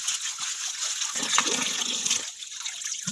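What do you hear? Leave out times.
Water running steadily from a split-bamboo spout and splashing onto rocks and into a stream, stirred by hands washing things in the flow.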